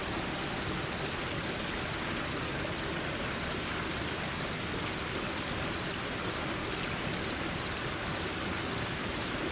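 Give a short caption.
Night chorus of crickets: a steady, high-pitched ringing that never lets up, over an even hiss.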